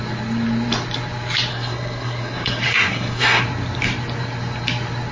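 Close-up eating sounds from a meal eaten by hand: a handful of short, sharp clicks and smacks from chewing and fingers at the plate, the loudest about three seconds in.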